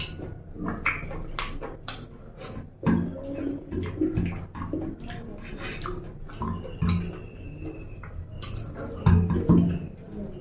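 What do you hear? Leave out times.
Mouth sounds of a person eating curry and rice by hand: wet chewing and lip smacks in an irregular run of short clicks.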